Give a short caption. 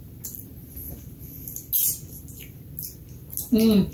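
Small mouth clicks and smacks of people eating a soft chocolate candy.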